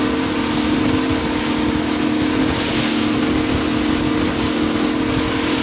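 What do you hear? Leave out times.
Bay boat's outboard motor throttling up as the boat gets underway.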